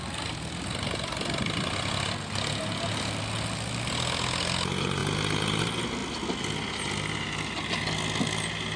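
Diesel farm tractor engines running while pulling loaded sand trolleys. The engine sound changes abruptly about two and four and a half seconds in, as one tractor gives way to another.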